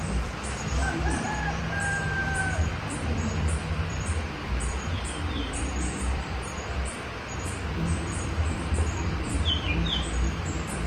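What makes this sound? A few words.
rooster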